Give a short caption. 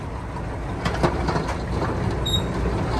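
Vintage Ruston-Bucyrus 10-RB cable-operated backhoe working: its engine runs steadily, with occasional sharp clanks and knocks as it digs.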